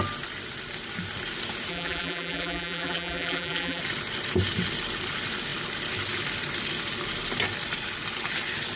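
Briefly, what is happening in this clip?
Sous vide ribeye searing in butter in a frying pan, a steady sizzle.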